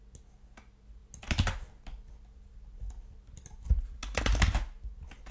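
Computer keyboard keys being pressed: irregular clicks that come singly at first and then in short runs, the densest a little past the middle. A faint steady low hum lies under them.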